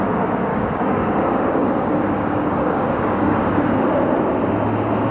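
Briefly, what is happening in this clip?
Jet engines of a Boeing 787-9 Dreamliner at climb power just after takeoff, heard from the ground as a steady rumble of jet noise with a thin, constant high whine over it.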